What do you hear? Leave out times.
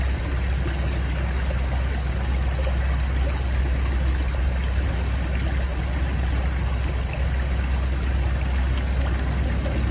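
Shallow creek flowing and trickling over rocks, a steady even rush of water with a constant low rumble underneath.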